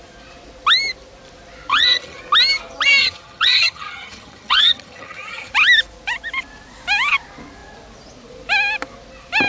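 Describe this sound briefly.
Baby macaque crying.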